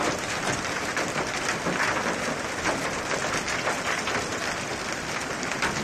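Hail falling and striking cars and pavement: a dense, steady patter with many sharper, irregular clicks from individual stones. One hit about two seconds in is louder than the rest.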